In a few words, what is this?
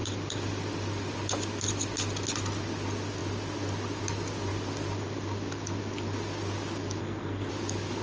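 cutting die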